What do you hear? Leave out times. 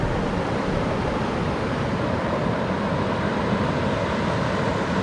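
Waterfall pouring into a pool, a steady, even rush of water.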